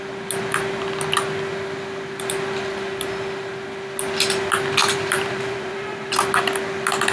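Scattered clicks of a computer keyboard and mouse, some single and some in quick runs, over a faint steady hum.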